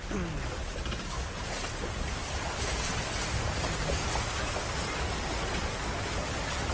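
Safari jeep driving over a rocky riverbed: a steady rumble of engine and tyres on loose stones, mixed with wind buffeting the microphone.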